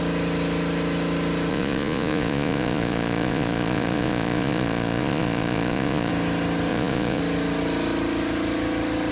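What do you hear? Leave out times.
California air compressor running with a steady hum whose pitch shifts a few times, powering a dental handpiece.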